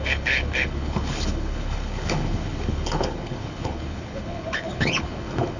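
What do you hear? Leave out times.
Budgerigar in a wire cage: many small quick clicks and scratches of its beak and claws on the wood and wire, with a few short, soft, high chirps.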